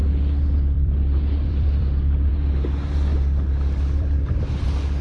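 Fishing canoe under way at sea: the steady low hum of its motor, with wind buffeting the microphone and water rushing past the hull.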